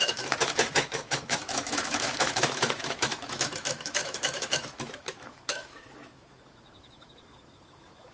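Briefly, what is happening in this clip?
A fork scraping and pressing crumbly chocolate-coated cookie crumbs into a paper-lined loaf tin.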